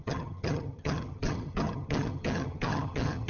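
Wooden mallet knocking a small wooden dowel pin into the hole in a wooden toy car's axle, wood on wood: about eleven quick, even strikes, a little under three a second.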